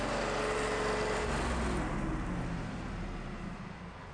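Welding machine humming steadily with a shift in its pitch about one and a half seconds in, then winding down and fading over the last second or so as it is switched off.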